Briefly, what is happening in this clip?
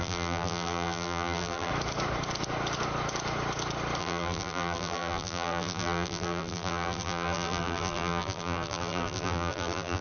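Hooves of a horse pulling a light two-wheeled rekla racing cart, clattering fast on the paved road, with voices going on over them throughout.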